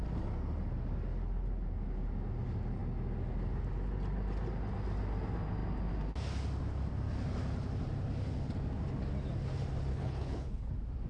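Fishing boat's engine running with a steady low drone, under wind buffeting the microphone and the wash of choppy waves. The mix changes abruptly about halfway through.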